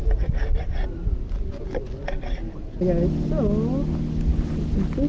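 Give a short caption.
Knife chopping callaloo on a cutting board, a quick run of taps, with wind rumbling on the microphone.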